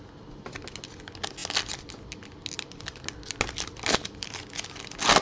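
Plastic wrapper of a trading-card pack crinkling and tearing as it is opened by hand, a run of quick crackles with louder bursts about four seconds in and near the end.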